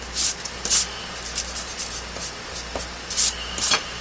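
A rubber eraser rubbing on drafting paper in five or six short, scratchy strokes, spaced about half a second to a second apart, taking out a pencil line.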